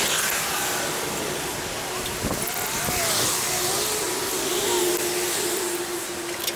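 Road traffic, a motor vehicle passing on the street below, with a handful of sharp clicks near the end.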